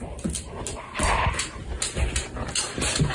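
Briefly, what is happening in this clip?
Dog's claws clicking and tapping on a hardwood floor as the dog moves about, with scattered knocks and a few louder scuffs and thumps.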